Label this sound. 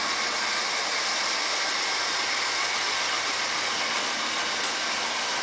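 freight train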